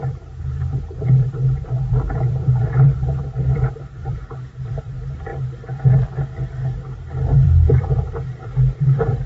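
Choppy water lapping and slapping close by: an irregular run of soft splashes and small knocks.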